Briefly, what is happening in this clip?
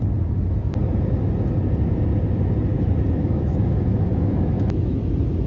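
Steady low roar of an Airbus A320neo's engines and airflow, heard from inside the cabin at a window seat over the wing. The tone shifts slightly a couple of times.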